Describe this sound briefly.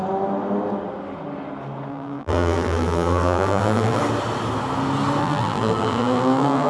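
Car engines accelerating hard as vehicles speed past one after another, each rising in pitch as it revs up, several times over.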